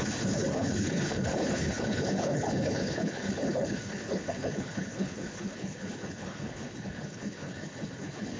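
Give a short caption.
Steam train with the R12 steam rotary snow blower rolling past, a steady hiss of steam over the rumble of the train.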